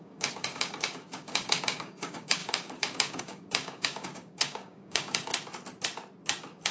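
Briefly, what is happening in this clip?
Wizard portable manual typewriter being typed on: runs of quick, sharp key strikes in bursts, with a few short pauses between them.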